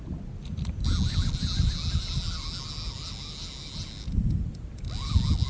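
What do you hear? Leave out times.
Multiplier reel spool spinning freely as line pays out toward the bottom, a steady whirring hiss in two runs with a short stop between them, over wind rumbling on the microphone.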